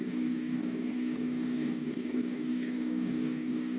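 Steady electrical hum made of several evenly spaced tones, unchanging in pitch and level.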